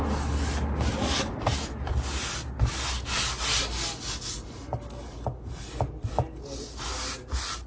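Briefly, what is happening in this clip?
Hands rubbing and smoothing a sheet of glued handmade paper flat onto a painted surface, a papery swishing that comes and goes in strokes, with a few small clicks.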